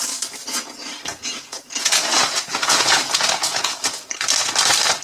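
Crunchy corn-and-potato snack sticks being bitten and chewed close to the microphone, with sharp crackly crunches. About one and a half seconds in, the foil-lined snack bag starts crinkling loudly as it is handled.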